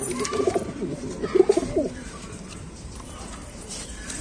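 Domestic pigeons cooing in their loft: two low, wavering coos in the first two seconds, then quieter.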